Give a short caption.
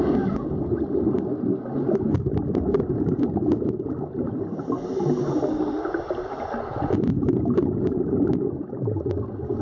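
Scuba divers' exhaled air bubbling and gurgling, heard underwater, with a brighter rush of breath through the regulator a few times.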